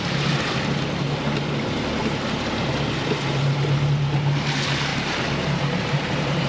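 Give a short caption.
Boat motor running with a steady low hum that swells and fades, under wind on the microphone and the wash of the sea.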